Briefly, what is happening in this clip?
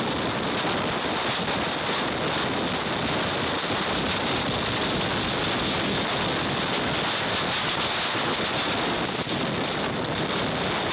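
Loud, steady wind noise buffeting the microphone aboard a sailing yacht, drowning out everything else.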